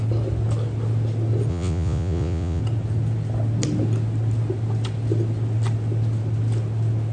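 Close-up eating sounds: wet mouth clicks and lip smacks, scattered and irregular, as rice and fish curry are eaten by hand, over a steady low hum.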